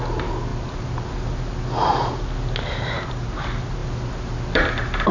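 A single light metallic click from a socket and extension pressed on a motorcycle fork preload cap, then a loud, short sniff right at the microphone near the end, over a faint steady hum.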